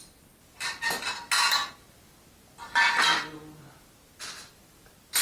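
Metal clattering and scraping of tools and the engine's sheet-metal cylinder heat shield being handled on a steel workbench top. It comes in a handful of short bursts: two about half a second in, a loud one around two and a half seconds in with a brief ring, and a sharp one near the end.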